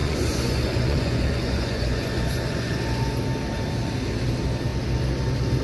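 Steady low rumble of bus engines idling in a bus garage, with no single sound standing out.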